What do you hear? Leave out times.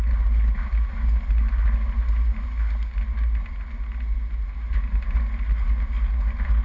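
Off-road 4x4 driving slowly down a rough dirt track: steady low engine and road rumble with wind buffeting on a bonnet-mounted camera.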